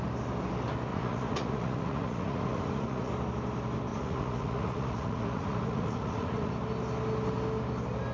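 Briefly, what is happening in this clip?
Boat's engine running steadily under way.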